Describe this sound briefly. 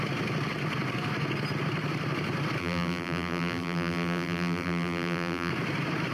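Several vintage motorcycle engines running steadily at low revs, with the sound of the group blending into one continuous drone.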